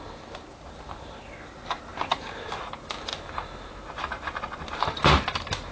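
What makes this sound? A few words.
cordless drill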